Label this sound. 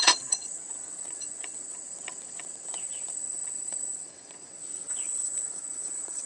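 cookware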